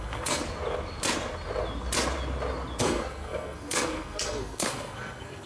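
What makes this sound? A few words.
paintball marker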